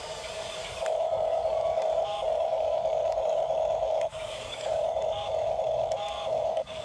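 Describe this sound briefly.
A toy RC bulldozer's electric drive motors and gearboxes whining in bursts as the throttle is worked.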